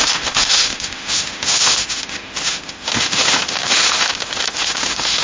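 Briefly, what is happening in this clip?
Thin stainless-steel stove chimney pipe being worked and slid together by hand: scraping, crinkling metal noise in irregular bursts, with short pauses between them.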